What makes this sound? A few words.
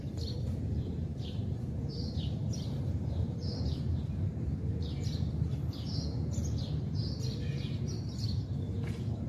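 bird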